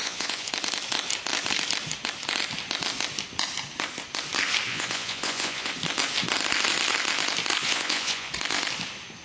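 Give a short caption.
Fireworks going off in a long, dense crackle of rapid pops.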